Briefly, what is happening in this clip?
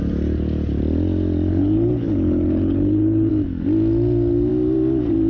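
2019 Apollo 250RX dirt bike's four-stroke single-cylinder engine under way on a trail ride, its pitch rising and falling as the throttle opens and closes and the gears change.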